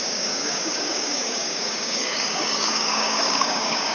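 Crickets trilling in a steady, high-pitched continuous chorus.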